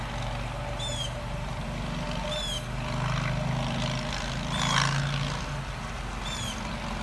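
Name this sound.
bird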